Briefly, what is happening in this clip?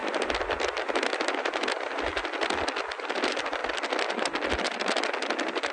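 Steady rush of wind and road noise from a car travelling at speed, with dense crackling of wind buffeting the microphone.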